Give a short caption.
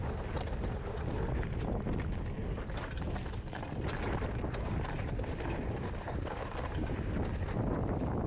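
Wind buffeting the microphone as a steady low rumble.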